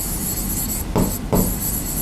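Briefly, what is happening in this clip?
Writing on a board: faint rubbing strokes of the writing tip, with a few sharp taps as it touches down for new letters.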